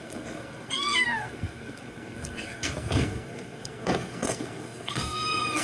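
Cats meowing for food: a short falling meow about half a second in, and a longer, steadier meow near the end. In between come three sharp knocks as the plastic food bowl is set down on the wooden floor.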